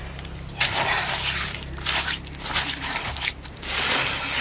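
Wet mud being pressed and smeared by hand onto stacked mud bricks: a series of short, gritty scraping and squelching strokes, with a few sharp clicks.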